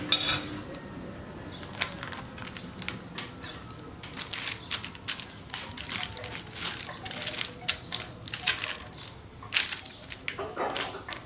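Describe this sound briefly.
A spatula scraping and tapping and parchment paper crinkling as soft parsley butter is spread along the paper.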